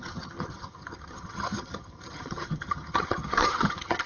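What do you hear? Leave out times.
Cardboard trading-card box being torn open and its foil-wrapped pack pulled out: irregular crinkling and tearing of cardboard and foil.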